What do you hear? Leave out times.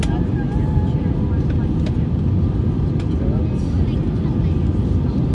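Steady low rumble of an Airbus A320's engines and airflow heard inside the passenger cabin on final approach, with faint voices of passengers under it.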